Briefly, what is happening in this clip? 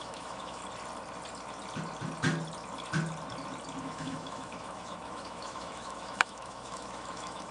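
Steady trickle of running water.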